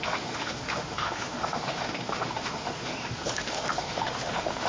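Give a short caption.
Brittany puppies sniffing and snuffling close to the microphone, with wet mouth and licking sounds, scattered small clicks and a few brief squeaks.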